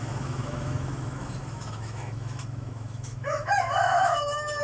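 A rooster crowing once, starting about three and a half seconds in and ending in a long falling tone. A low steady hum runs underneath.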